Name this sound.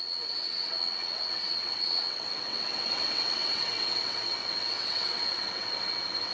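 train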